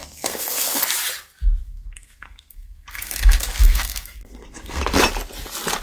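Small nylon organizer pouch being unzipped: two long zipper rasps, then fabric rustling and light clicks as the pouch is opened out and its contents handled.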